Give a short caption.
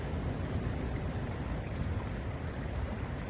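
Shallow creek water running steadily over a stony riffle.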